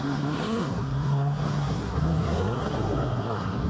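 Compact demolition derby cars' engines running loudly and revving up and down, one rising and falling in pitch twice near the end, heard from the camera car.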